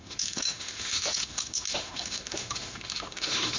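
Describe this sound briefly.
Cooked clam shells clicking and clattering against each other and against a stainless steel bowl as clams are picked out by hand. It comes as many short sharp clicks, with a brief metallic ring early on.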